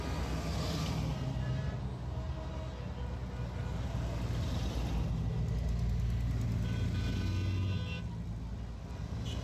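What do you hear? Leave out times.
Honda Gold Wing motorcycles and trikes riding slowly past one after another, their engines running steadily.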